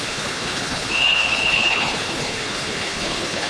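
Heavy rain falling steadily. Near the middle, a thin, high, steady whistle-like tone sounds for about a second.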